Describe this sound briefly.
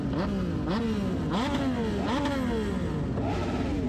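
A crowd of sport motorcycle engines running at idle, with several riders blipping their throttles over and over. Many overlapping revs rise and fall at different pitches throughout.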